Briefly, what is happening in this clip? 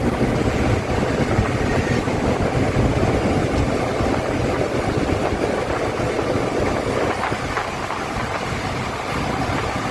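BharatBenz bus running along a highway, heard from inside the driver's cabin: a steady engine drone and road rumble.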